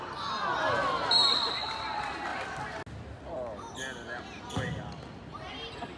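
Voices of players and spectators in a reverberant school gymnasium during a volleyball match. A short, steady referee's whistle blast comes about a second in, and a sharp smack of a hit volleyball about four and a half seconds in.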